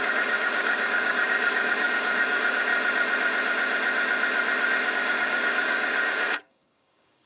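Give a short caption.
Oil-film strength test machine running under load, its electric motor spinning a steel roller against the oil-coated test sample: a loud, steady whine with one strong high tone.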